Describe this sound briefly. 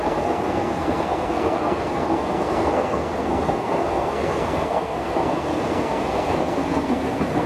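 Passenger coaches of an express train passing at speed, a steady loud rolling noise.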